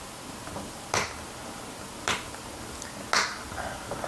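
Three sharp snaps about a second apart: the ASUS Transformer Prime's back cover clicking into place as its edge is pressed shut.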